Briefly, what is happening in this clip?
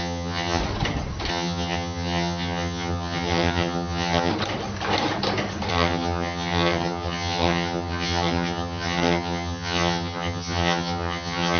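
Mechanical spring coiling machine running, its forming tooling clattering in a fast, even rhythm as it feeds and forms wire.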